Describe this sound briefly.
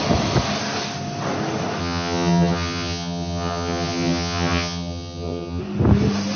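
PHS Airstream Pure hand dryer running, a rush of air over a steady motor whine.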